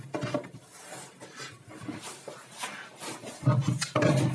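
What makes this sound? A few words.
table saw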